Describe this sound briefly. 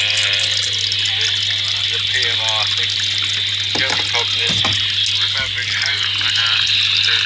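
A faint voice coming in over the radio transceiver's speaker, with a steady low hum underneath.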